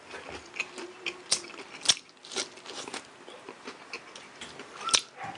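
Close-up mouth sounds of people eating crispy deep-fried pork leg (lechon pata) and rice: irregular biting, chewing and crunching of the crackling skin, with a sharp crunch about two seconds in and another about five seconds in.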